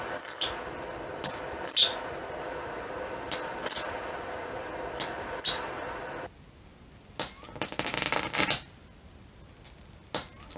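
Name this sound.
electric arc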